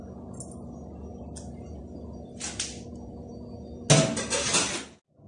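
Metal spatula clinking against a wok in a few light taps. A louder clatter lasting just under a second comes about four seconds in. A steady low hum runs underneath.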